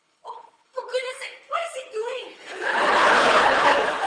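A voice for a couple of seconds, then an audience laughing, the laughter swelling loudly about two and a half seconds in and carrying on.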